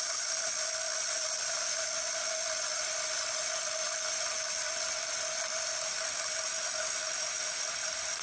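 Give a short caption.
Fidget spinner spinning.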